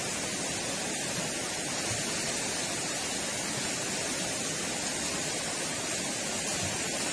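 Steady, even rushing of a river in flood, the water flowing fast and high.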